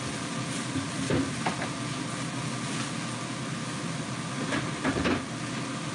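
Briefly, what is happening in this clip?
Ground sausage sizzling in a skillet, over a steady fan-like hum, with a few scattered knocks.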